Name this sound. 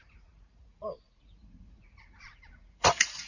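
airgun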